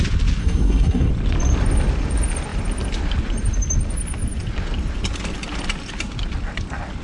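Mountain bike rolling over a dirt trail: a rough rumble with many small clicks and rattles from the bike.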